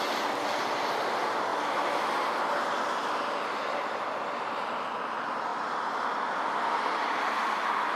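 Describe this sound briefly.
A steady rushing roar of engine noise from a Boeing 787 airliner on final approach, mixed with road traffic.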